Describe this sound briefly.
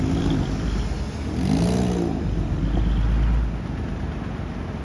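Diesel engines of a line of decorated trucks driving out.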